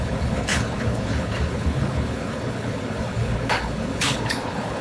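A few light clicks and knocks of kitchen utensils and cookware being handled at the stove, spaced out over several seconds, three of them near the end, over a steady low background hum.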